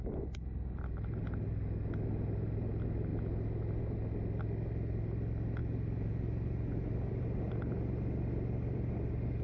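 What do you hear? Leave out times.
Motorcycle engine running at a steady cruise at about 50 km/h, under a heavy rush of riding wind on the microphone.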